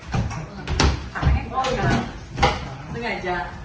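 About five dull thumps, some close together, over scattered voices and murmurs of a group of people.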